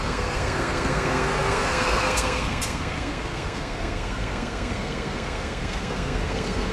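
Steady road traffic rumble that swells around one and a half seconds in, as if a vehicle is passing, with two short sharp clicks just after.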